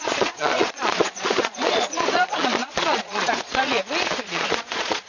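Indistinct chatter of several people talking, cut by a sharp, regular clicking about three times a second that stops near the end.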